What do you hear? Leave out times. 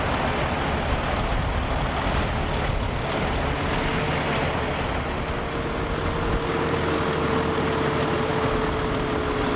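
Heavy Volvo FH semi-truck's diesel engine running as the rig pulls out slowly and turns.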